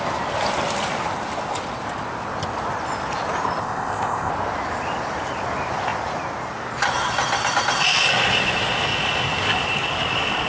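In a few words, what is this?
outboard motor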